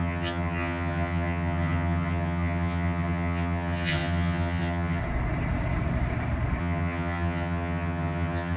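Steady low background hum, with a few faint clicks.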